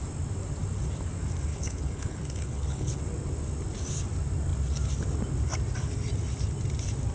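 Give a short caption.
Outdoor background with a steady high-pitched insect drone and a low hum.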